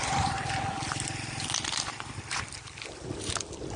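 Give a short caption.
Field crabs clicking and scrabbling against each other and a plastic basin as a crab is dropped in and the basin is pushed through the water.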